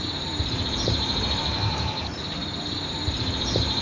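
Insects chirring outdoors: a faint, steady, high-pitched dense trill.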